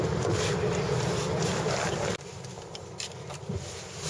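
Knocks and rustling from a camcorder being handled inside a car, with two sharp knocks near the start. The noise drops away suddenly a little past halfway, leaving a few faint ticks.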